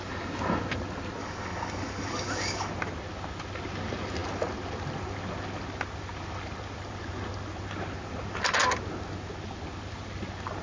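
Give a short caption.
Steady low engine hum, as of a vehicle idling nearby.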